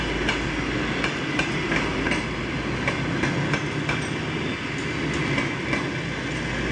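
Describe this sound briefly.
TEP60 passenger diesel locomotive passing.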